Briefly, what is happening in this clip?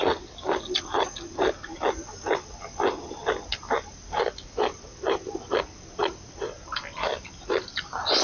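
Close-up chewing of a mouthful of raw bitter gourd.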